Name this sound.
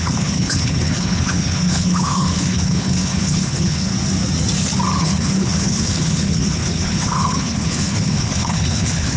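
animal call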